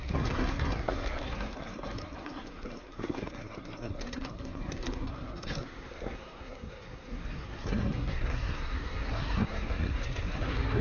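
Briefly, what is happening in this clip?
Mountain bike descending a rough dirt singletrack: wind buffeting the microphone as a heavy low rumble, with rapid clicks and rattles from the bike and tyres over dirt and stones.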